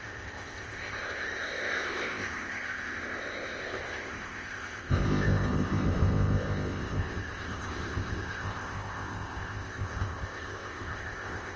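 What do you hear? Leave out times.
Motorcycle engine running under way at highway speed, with heavy wind rumble on the microphone and the engine note slowly rising as it accelerates.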